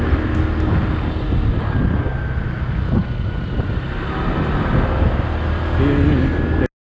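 Motorcycle riding along a road: steady engine hum and rumble with wind rushing over the microphone. The sound cuts off suddenly near the end.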